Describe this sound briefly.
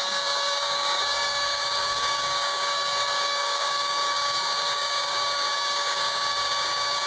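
Homemade CNC router milling a plastic sheet.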